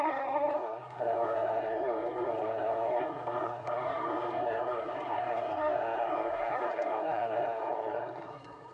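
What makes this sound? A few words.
train horn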